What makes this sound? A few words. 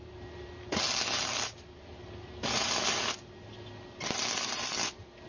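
welder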